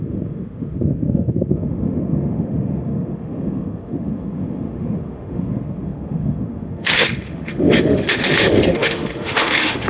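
Low wind rumble on the microphone, then about three quarters of the way in a sudden sharp crack followed by irregular crunching steps on the snow-crusted pond ice.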